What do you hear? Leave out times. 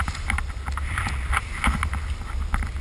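Skis running through powder snow in downhill turns, a rushing hiss that swells and fades with each turn, over a steady low wind rumble on the microphone.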